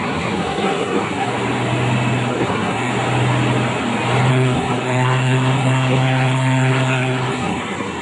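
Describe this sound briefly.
Heavy three-axle truck's diesel engine pulling slowly up a steep hairpin bend.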